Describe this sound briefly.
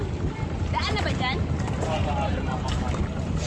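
Steady low drone of a boat engine running nearby, with light wind noise on the microphone.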